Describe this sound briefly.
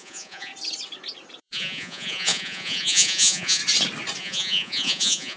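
Small birds chirping in short, quick calls.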